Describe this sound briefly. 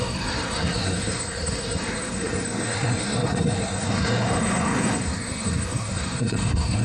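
A multirotor drone's motors and propellers whining in a steady buzz of several pitches.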